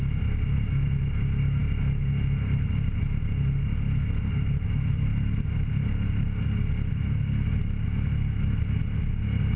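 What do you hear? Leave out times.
Motorcycle engine running steadily at an even cruising speed, heard from the bike itself.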